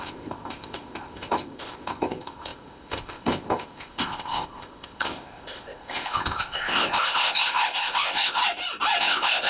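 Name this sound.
hacksaw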